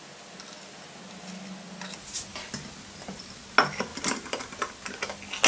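Glass clip-top jar being closed: faint small clinks of the wire clasp, then the glass lid knocks down onto the rim about three and a half seconds in. Near the end the wire bail clasp snaps shut with one sharp click, the loudest sound.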